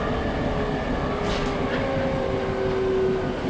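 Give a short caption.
JR East E217 series motor car's Mitsubishi GTO VVVF inverter and MT73 traction motors whining, several tones falling slowly in pitch as the train slows, over a steady running rumble. Wheels click over rail joints now and then.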